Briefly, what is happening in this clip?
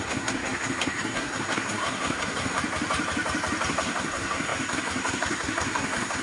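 Single-cylinder diesel engine of a two-wheel land-levelling tractor running steadily at idle with an even knocking beat.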